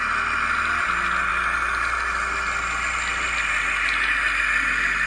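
Simulated diesel engine sound from the onboard sound unit of a Model Power HO-scale US Army switcher, playing through its small speaker as the locomotive crawls slowly along the track. It is steady, and its low engine note shifts pitch a few times.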